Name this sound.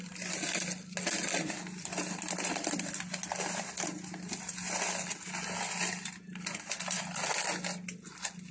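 chip bag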